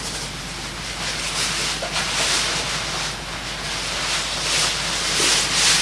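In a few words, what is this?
fire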